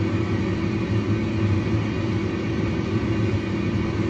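Steady machine hum and airy hiss from a neonatal incubator and its breathing-support equipment, with a low drone and a faint steady tone above it.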